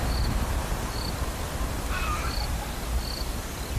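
Cricket chirping: short, high chirps about once a second, over a low rumble.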